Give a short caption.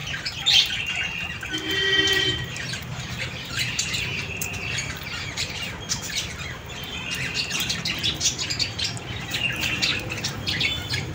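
Puppies lapping and eating soft food from a metal bowl, with small wet clicks and many short, high chirps and squeaks.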